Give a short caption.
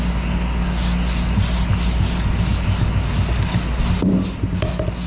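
Hands mixing and rubbing doubles dough (flour, yeast, saffron powder and water) in a bowl.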